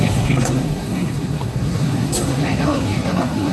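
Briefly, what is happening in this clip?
An engine running steadily, with light clicks from pliers and wires being handled.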